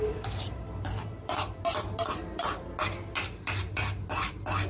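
Steel bowl and spatula clinking and scraping in quick repeated strokes, about three a second, as custard apple pulp is scraped out of the bowl into a pan of milk.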